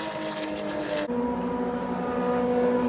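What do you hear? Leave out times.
Car engines running hard on a race track, their notes sliding down in pitch as they pass and pull away.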